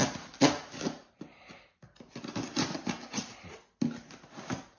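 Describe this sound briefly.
A knife slitting and tearing the packing tape along the seams of a large corrugated cardboard box, in irregular scraping strokes with short pauses, with cardboard flaps rubbing.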